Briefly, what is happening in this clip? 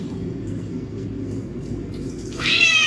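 A cat giving two long, loud meows of protest while it is being bathed.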